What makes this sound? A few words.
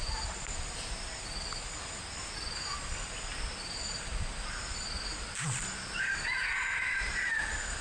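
rooster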